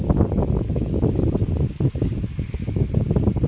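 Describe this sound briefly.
Loud, gusty low rumble of wind buffeting the phone's microphone.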